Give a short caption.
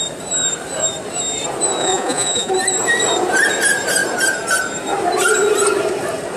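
Dogs whining and yipping over the murmur of a crowded hall.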